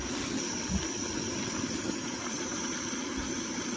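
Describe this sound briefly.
Lightweight screw-on canister gas stove burning steadily under a pot of water at a full boil, a constant burner hiss mixed with the bubbling of the water.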